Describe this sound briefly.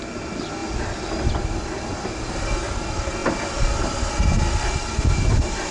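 Power wheelchair driving over concrete: a steady rolling noise from its drive motors and tyres.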